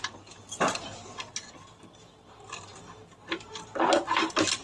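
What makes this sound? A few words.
wire handling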